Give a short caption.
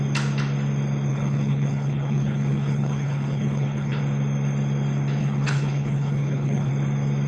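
A steady low machine hum throughout.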